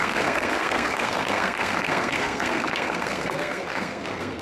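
Audience applause in a lecture hall, dense clapping that thins out and fades in the last second or so.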